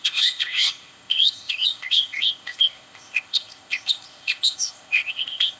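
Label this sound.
shrike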